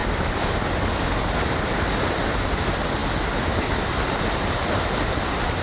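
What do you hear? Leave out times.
A car driving over a cobbled and gravel mountain road: a steady, loud rumble of engine and tyres, heaviest in the deep low end.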